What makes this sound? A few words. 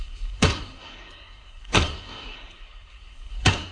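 gunshot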